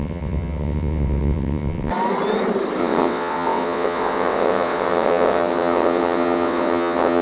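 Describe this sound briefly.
A car driving on an urban highway, heard from inside the cabin: steady engine and road noise.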